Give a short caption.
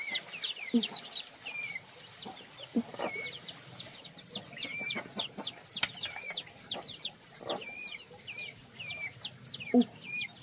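Young chicks peeping steadily, each peep a high note falling in pitch, with a few low clucks from a hen.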